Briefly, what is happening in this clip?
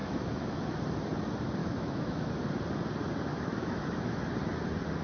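Sea surf breaking continuously on a sandy beach.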